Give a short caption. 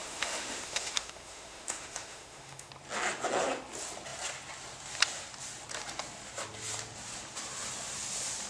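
Black leather thigh-high stiletto boots being handled and pulled on: leather rubbing and rustling.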